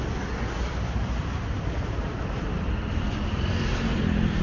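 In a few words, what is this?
street traffic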